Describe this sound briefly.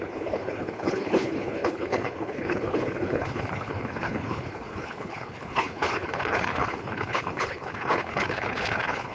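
Passenger train running along the track, heard from a coach window: a steady rumble of wheels on the rails with many short, sharp clicks.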